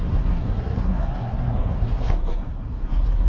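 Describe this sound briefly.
A bicycle riding along a paved park path, heard from a handlebar-mounted camera: a steady low rumble of wind and tyre noise, with a few small clicks and rattles from the bike.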